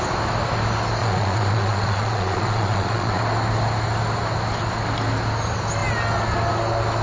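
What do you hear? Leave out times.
Insects such as crickets chirring in a steady, high-pitched drone that never lets up, over a steady low hum.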